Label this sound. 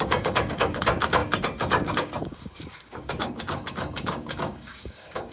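ratchet wrench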